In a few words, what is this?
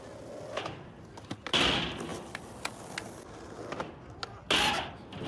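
skateboard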